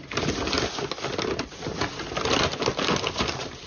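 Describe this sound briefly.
Plastic bags and wrap crinkling and rustling as they are handled.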